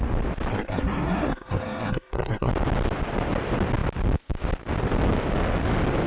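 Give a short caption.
Loud, steady rush of air buffeting the onboard microphone of a fast, low-flying FPV flying wing. It cuts out briefly several times.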